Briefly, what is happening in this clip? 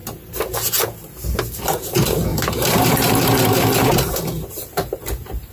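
Brother computerized sewing machine running a zigzag stitch, a fast steady patter of needle strokes over the motor hum. It sews in short runs that stop and start, with quiet pauses between.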